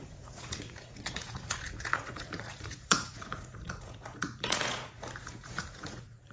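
Puppy gnawing on a hard chew: irregular small clicks and crunches of teeth on the chew, with one sharper click about two and a half seconds in.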